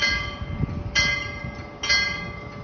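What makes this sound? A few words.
crossing bell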